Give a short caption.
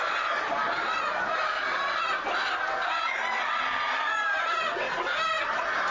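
A flock of White Crested Black Polish chickens clucking and calling over one another without a break, with roosters crowing now and then.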